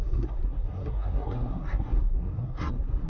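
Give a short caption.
Road noise inside a moving car's cabin: a steady low rumble of tyres and engine, with a faint engine hum drifting in pitch and a few sharp clicks or rattles.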